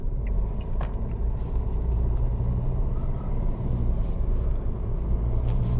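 Steady drone of a Fiat Egea's 1.6 Multijet four-cylinder turbodiesel and tyre and road rumble heard from inside the cabin as the car drives on. There is one brief click about half a second in.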